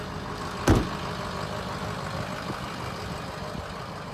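Ford F-550's 6.0-litre V8 turbo diesel idling steadily, with a single loud thump about a second in.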